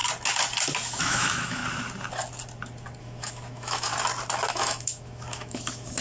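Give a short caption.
Clear plastic blister packaging crinkling and crackling as small plastic toy pieces are worked out of their moulded tray, in four spells with small plastic clicks, quiet in between.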